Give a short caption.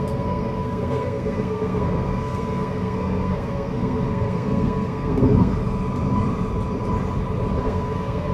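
Interior of an electric commuter train running along the line.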